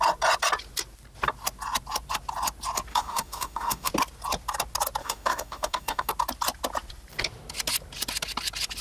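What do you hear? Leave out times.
Brush and small spatula scraping and dabbing a thick paste onto small metal parts.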